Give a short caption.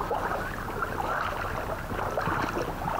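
River water sloshing and gurgling.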